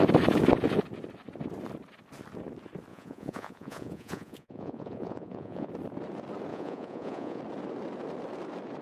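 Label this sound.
wind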